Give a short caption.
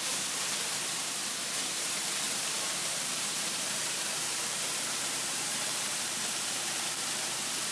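High-pressure rotary surface cleaner blasting hot water onto concrete, its spray and vacuum recovery making a loud, steady hiss with a low machine hum underneath.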